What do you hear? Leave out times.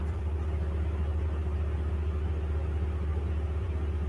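A steady low hum with a few faint higher overtones, unchanging throughout.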